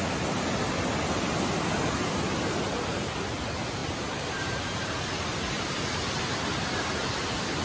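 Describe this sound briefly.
Class 6 white-water rapids of the Niagara River rushing past close by: a loud, steady roar of churning water.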